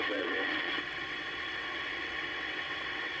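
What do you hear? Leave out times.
Vintage EF Johnson Messenger 123 CB radio receiving: other operators' voices come through its speaker, thin and narrow, over a steady static hiss in several transmissions.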